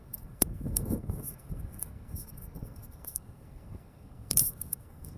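Wind buffeting an outdoor microphone in uneven gusts, with scattered clicks and crackles. A sharp click comes about half a second in, and a louder crackle near the end.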